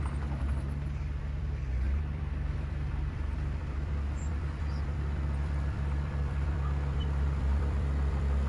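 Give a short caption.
Small Komatsu D20P crawler bulldozer's diesel engine running steadily at working speed while it pushes soil. The low engine drone holds throughout, its level and roughness shifting a few times.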